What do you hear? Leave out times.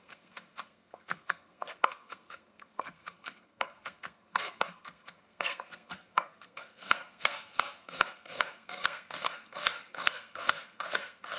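Chef's knife chopping garlic and slicing onion on a plastic cutting board.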